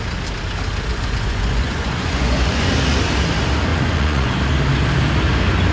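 Old Toyota sedan driving slowly up a street, its engine running with a low rumble and tyre noise, growing a little louder over the first few seconds as it approaches.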